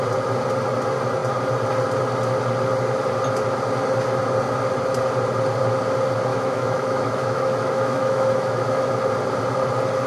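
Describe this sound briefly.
Electric fan running with a steady hum. A few light clicks sound over it.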